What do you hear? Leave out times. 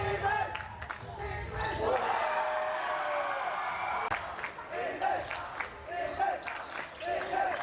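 A basketball bouncing on a wooden indoor court during a game, with irregular knocks of play and voices calling throughout.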